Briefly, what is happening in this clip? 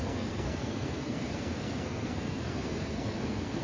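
Water rushing down the rocky cascades of a waterfall: a steady, unbroken rush of white water.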